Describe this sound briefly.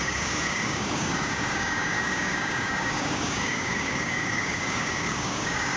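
Hot rolling mill at work: a steady loud industrial din from the 3-Hi roughing mill and its roller table as a red-hot 130 mm square steel billet is rolled.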